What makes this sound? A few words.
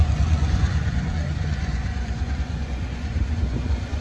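freight train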